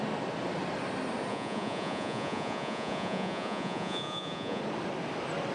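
Scale RC model Liebherr 742 crawler dozer working through sand, its drive running steadily against a constant background hubbub, with a brief high squeal about three and a half seconds in.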